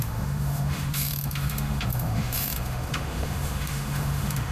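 Hand ratchet clicking in short, irregular spurts, with knocks of the tool against metal, as a transmission pan bolt is worked tight in a cramped spot.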